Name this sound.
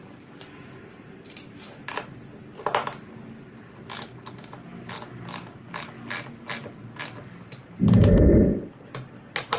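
dog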